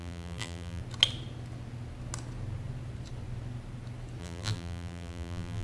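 Small, sharp clicks from fingers working the display flex-cable connectors on an iPhone 6 logic board, about six of them spaced irregularly, the loudest just over half a second in. A faint low hum runs underneath.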